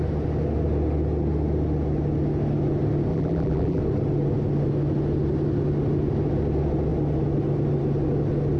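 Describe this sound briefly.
Piper Cherokee 180's four-cylinder Lycoming engine and propeller droning steadily in flight, heard from inside the cabin.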